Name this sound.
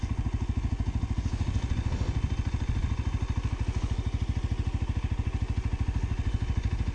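motorcycle engine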